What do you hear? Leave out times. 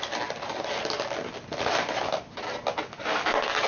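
Latex twisting balloons rubbing against each other and the hands as they are twisted and worked.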